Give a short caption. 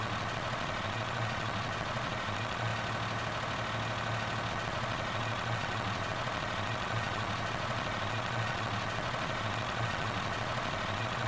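Concrete mixer truck's diesel engine running steadily with an even low drone.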